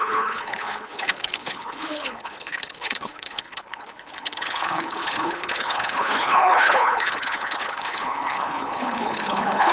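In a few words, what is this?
singing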